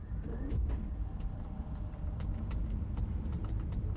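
Repeated sharp clicks of toggle switches being flipped on a drag car's overhead switch panel that has stopped responding, over a low steady rumble.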